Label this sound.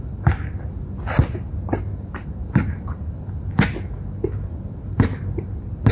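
basketball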